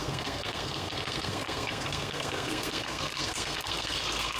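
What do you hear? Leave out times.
Puris deep-frying in hot oil.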